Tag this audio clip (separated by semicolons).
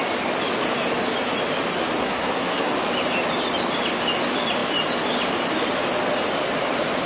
agriculture; country; countryside; dog; farmland; Italy; landscape; marche; meadowland; rural